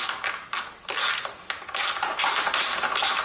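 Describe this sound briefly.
Hand ratchet clicking in long, rapid runs as 7/16 breather bolts are backed out of the cylinder heads.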